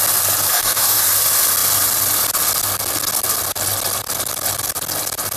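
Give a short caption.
Grated tomato sauce sizzling in hot oil in a nonstick pot as it is stirred with a spatula: a steady frying hiss.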